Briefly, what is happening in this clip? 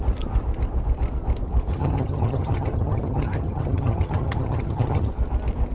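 Boat engine running steadily with a low, rapid chugging pulse, a few sharp clicks over it.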